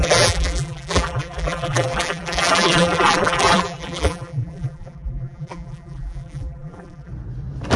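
Plastic packaging crinkling and rustling as a product is handled and unwrapped, loudest about two to three seconds in, with one short crinkle again near the end.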